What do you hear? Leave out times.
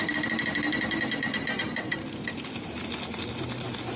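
Arc welding on a truck driveshaft joint.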